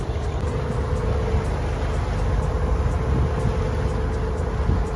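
An excursion boat's engine running steadily under way: a low rumble with a steady hum, mixed with the wash of its wake along the hull.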